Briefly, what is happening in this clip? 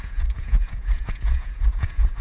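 Running footsteps on grass.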